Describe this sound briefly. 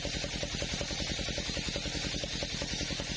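Circular saw bench ripping coconut-wood planks lengthwise: a large blade running steadily under a constant machine drone.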